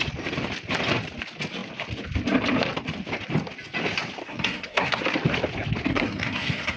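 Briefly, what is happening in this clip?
Thin flat natural stone slabs clattering and knocking against each other as they are picked up off a pile and stacked, in a run of many short irregular clacks.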